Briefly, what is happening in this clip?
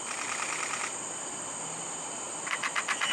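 Woodland insects droning steadily at a high pitch.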